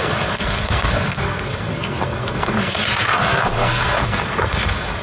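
People shuffling and rustling as the room settles: scattered clicks and knocks, with a denser patch of rustling about three seconds in.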